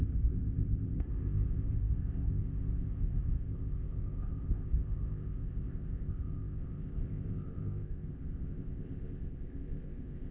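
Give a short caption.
Boeing 787 jet engines at takeoff power, heard from inside the cabin during the takeoff roll: a loud, steady low rumble.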